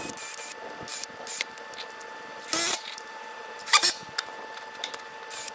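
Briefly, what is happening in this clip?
Scattered clicks, knocks and rattles of hand work on a wooden pen frame and wire cattle panel.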